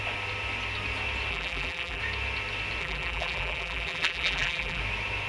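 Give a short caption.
Steady machine hum of a running motor.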